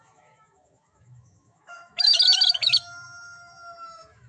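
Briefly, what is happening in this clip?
Cucak kerinci (cream-striped bulbul) singing.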